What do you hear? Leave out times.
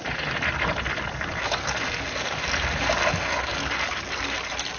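Miele dishwasher gurgling as water runs in through its inlet while it tries to fill.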